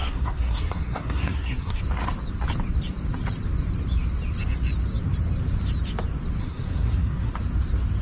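Small birds chirping, a rapid, continuous series of short, high notes that each sweep downward, over a low steady rumble.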